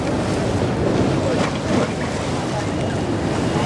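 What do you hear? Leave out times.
Steady rushing noise of river water pouring through a barrage's open gates, with a crowd's chatter underneath.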